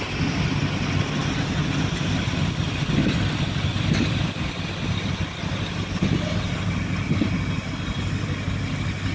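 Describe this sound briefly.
Passenger train coaches rolling past on steel rails: a steady low rumble from the wheels.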